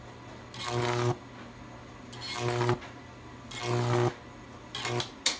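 Microwave-oven-transformer Jacob's ladder arcing in repeated bursts: the transformer's heavy mains buzz and the crackling hiss of the high-voltage arc swell for about half a second, three times about a second and a half apart, then twice briefly near the end. A faint steady hum continues between the bursts.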